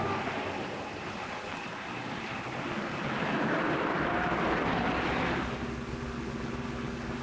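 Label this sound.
car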